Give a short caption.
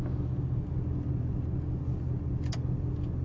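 Car engine and road noise heard from inside the cabin while driving at speed, a steady low hum with a tone that slowly wanders in pitch.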